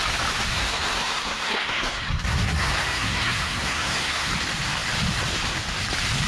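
Skis sliding over snow with a steady hiss, mixed with wind buffeting the camera's microphone; the low rumble eases briefly about one and a half seconds in.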